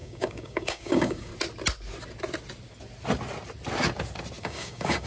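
Plastic air-filter box being handled and snapped back together: sharp clicks and knocks in the first two seconds, then plastic scraping and rustling as the box is pushed back into place.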